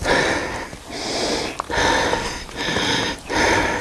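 A man breathing hard and fast, winded from exertion, in a rapid run of breaths about one every second.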